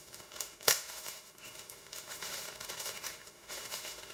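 Crinkling bag packaging being handled as a small handheld audio recorder is pulled out of it, with a sharp click about a second in.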